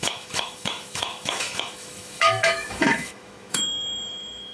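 Outro sound sting: sharp knocks at about three a second, a couple of pitched metallic clanks, then a single bright ding that rings on and slowly fades.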